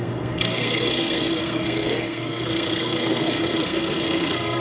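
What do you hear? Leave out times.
Wood lathe spinning a bocote duck-call blank while a square-ended turning tool cuts it round.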